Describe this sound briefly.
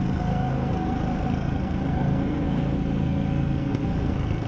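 Go-kart's small engine running steadily as the kart drives the track, heard from the kart itself, with a faint tone that wavers slightly in pitch.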